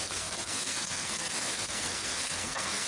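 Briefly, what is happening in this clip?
Clear plastic bag rustling and crinkling as the slow cooker's body is pulled out of it.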